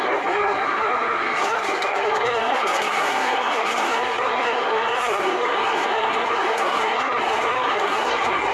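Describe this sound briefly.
RIDGID K-60 sectional sewer machine running steadily, its electric motor spinning 7/8-inch cable into a drain line suspected to be clogged with grease.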